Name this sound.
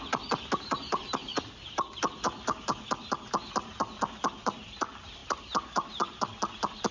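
person calling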